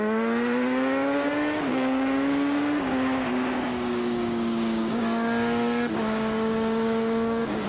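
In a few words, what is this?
motorcycle engine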